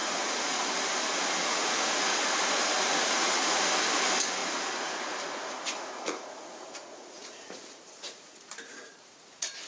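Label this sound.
forge blower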